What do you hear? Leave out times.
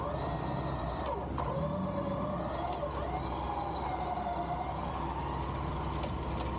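Electric winch (Harbor Freight Badlands 12K Apex) whining steadily under load as it slowly drags a stuck Jeep through mud. Its pitch wavers up and down as the load shifts, over a low engine hum.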